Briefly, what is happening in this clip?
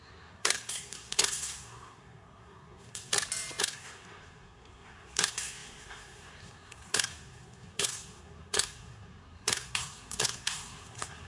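GHK M4 gas-blowback airsoft rifle, fitted with a GBL short bolt, firing single shots: about a dozen sharp cracks at irregular spacing.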